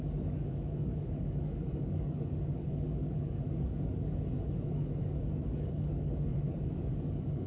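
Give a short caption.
Boeing 737-800 cabin during taxi: its CFM56-7B turbofan engines run at low thrust, heard through the fuselage as a steady low drone with a constant hum.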